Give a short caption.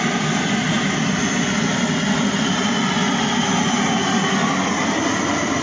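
Pressurized copper-tank blowtorch burning with a steady roar as its flame singes the hair off a slaughtered goat's carcass.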